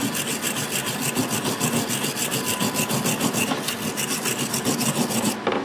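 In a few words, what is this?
wire brush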